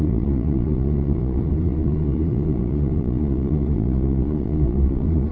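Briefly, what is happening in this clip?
Cabin noise of a Boeing 737-800 taxiing, heard from inside the cabin: its CFM56-7B jet engines at taxi power and the rolling airliner make a steady low rumble, with a faint steady high whine above it.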